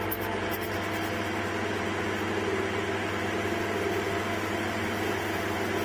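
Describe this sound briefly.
CZ300/1 metal lathe running steadily, its motor and drive humming, while the radius ball turner's tool cuts a brass workpiece with a scraping sound.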